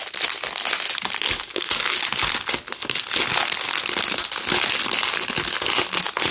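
Clear plastic packaging of a diamond painting kit crinkling as it is unwrapped by hand and its small zip bags of beads are handled: a dense run of crackles and rustles.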